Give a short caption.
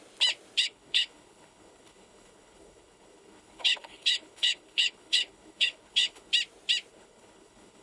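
Male Gunnison's prairie dog giving a mating call.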